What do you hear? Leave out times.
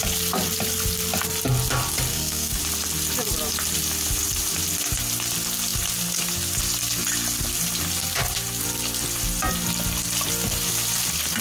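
Chopped onion sizzling in a hot nonstick frying pan while a spatula stirs it, tapping and scraping against the pan in many short clicks. Later an egg is in the pan and sizzles along with the onion as it is scrambled.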